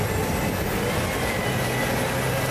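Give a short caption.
Heavy diesel farm machinery, a tractor and a corn combine harvester, running steadily at working speed.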